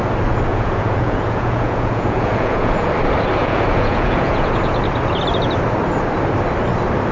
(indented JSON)
{
  "title": "underneath prison on Portland, Dorset, UK - half way up steep climb to top of Portland",
  "date": "2013-06-08 12:09:00",
  "latitude": "50.55",
  "longitude": "-2.42",
  "altitude": "74",
  "timezone": "Europe/London"
}